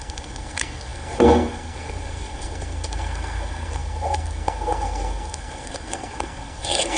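A single sharp knock as a hot glue gun is set down on the work table, then soft scraping and rustling of cardboard as the small cardboard box is handled and its flaps are pressed shut.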